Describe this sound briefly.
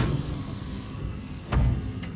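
A vehicle engine, likely the truck's diesel, running steadily.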